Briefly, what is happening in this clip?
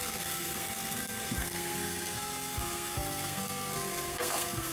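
Chopped tomatoes and dried red chillies sizzling steadily in a little oil in a pan as they fry soft, stirred with a steel ladle that clicks and scrapes against the pan.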